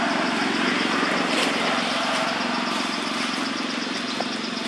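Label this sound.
vehicle engine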